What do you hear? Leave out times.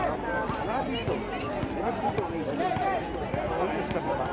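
Several voices talking over one another at once: basketball players and onlookers on an outdoor court chattering during a stoppage, with a steady low rumble underneath.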